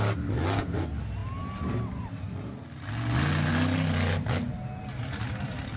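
Monster truck engines revving hard. The revs drop off, then climb again about three seconds in as a truck launches off a dirt jump.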